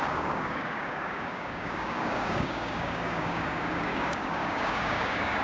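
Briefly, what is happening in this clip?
Road traffic: a steady stream of cars going past.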